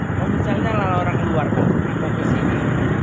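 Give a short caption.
Steady rushing wind and road noise on the microphone of a vehicle moving along a road, with the vehicle's engine running underneath.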